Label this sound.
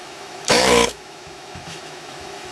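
desoldering gun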